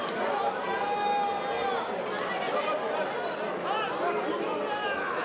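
Crowd chatter: many people talking at once, a steady babble of voices with no single speaker standing out.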